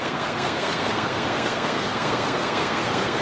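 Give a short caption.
Steady rush of a small forest stream cascading over rocks.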